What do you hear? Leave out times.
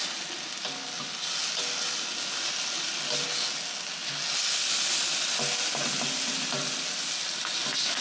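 Chicken and noodle stir-fry sizzling in a stainless steel wok as it is tossed and stirred with two utensils. The sizzle grows louder several times as the food is turned, with occasional clicks of the utensils against the metal.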